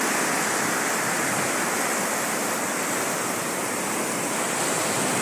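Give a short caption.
Ocean surf washing up a sandy beach: a steady rush of breaking waves.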